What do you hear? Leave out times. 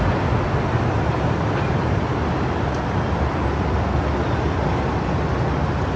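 A steady low rumbling noise.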